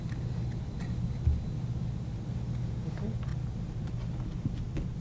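Steady low hum and rumble of a meeting room's background noise, with a single low thump about a second in.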